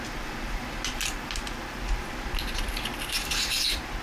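Handling of a Fenix PD32 UE flashlight: batteries slid into the tube with a few small clicks, then the threaded tail cap screwed back onto the body, giving a run of short rasping scrapes that grows louder near the end.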